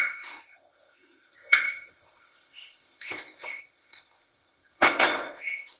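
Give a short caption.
A handful of separate sharp clinks and knocks of metal kitchenware, a small brass cup set down on the counter beside a pressure cooker on a gas stove.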